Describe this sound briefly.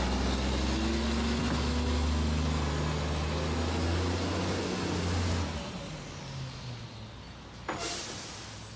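Mack MR rear-loader garbage truck's engine idling while plastic recycling bins bang against the hopper several times.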